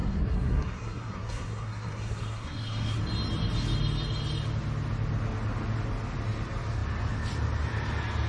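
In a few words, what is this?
rumble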